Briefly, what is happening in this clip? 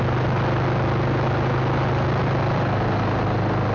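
Loud, steady engine drone and tyre and road noise inside a vehicle cruising at highway speed, with a constant low hum that does not change.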